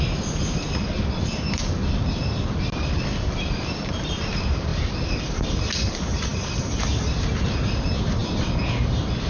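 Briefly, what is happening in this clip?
Birds chirping in short repeated calls over a low steady rumble.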